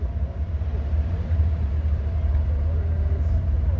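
Heavy vehicle engine running with a steady low rumble, as a truck slowly hauls a large boat on a road trailer.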